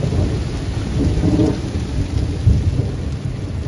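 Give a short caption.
Heavy rain falling hard on stone patio paving.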